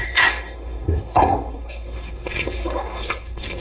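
A wooden spoon stirring cubed pumpkin and vegetable broth in an enamelled pot. It knocks sharply against the pot twice at the start with a short ring, then gives softer knocks and light scattered clicks as the stirring goes on.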